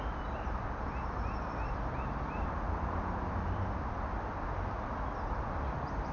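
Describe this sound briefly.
Steady outdoor rushing background with birdsong.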